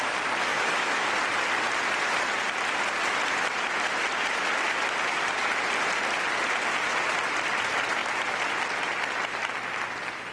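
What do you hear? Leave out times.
Theatre audience applauding and clapping steadily for a ballerina's bow.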